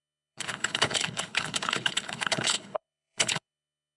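Computer keyboard typing: a rapid run of key clicks lasting about two seconds, then one more short keystroke near the end.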